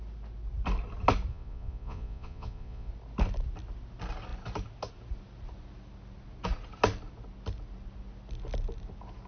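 Irregular hard plastic clicks and light knocks in small clusters, from a Work Sharp Ken Onion belt knife sharpener and its angle guide being handled.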